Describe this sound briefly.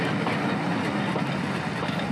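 Train carriage running along the track: a steady rumble with irregular clicks and knocks from the wheels going over the rails.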